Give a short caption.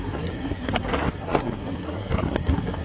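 TVS Tormax 150 motorcycle engine running at a steady cruise, with wind rushing over the microphone.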